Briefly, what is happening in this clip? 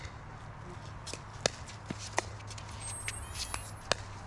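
Pickleball paddles hitting a plastic pickleball during a rally.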